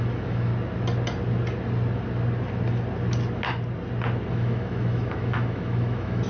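Low pulsing hum of a rolled-ice-cream machine's cold plate, with a few sharp clicks and taps of metal spatulas against the paper cup and steel plate as the rolls are set in the cup. The loudest tap comes about three and a half seconds in.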